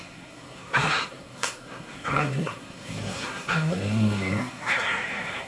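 Siberian huskies play-fighting, making short low growls and grumbling vocalisations in separate bursts about a second apart.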